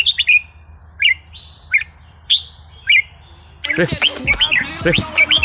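Red-whiskered bulbul singing: short, clear chirping notes that slide up and down, spaced out at first. About three and a half seconds in they give way abruptly to a faster, busier run of calls.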